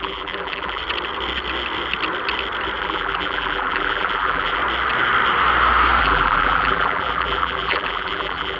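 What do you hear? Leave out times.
Bicycle rolling along a paved street, heard through a bike-mounted action camera: steady rolling noise with rattling and sharp knocks from the bike and camera mount over the road surface.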